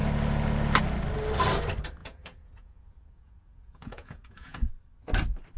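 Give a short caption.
Kubota BX23S tractor's three-cylinder diesel running, heard from inside the cab.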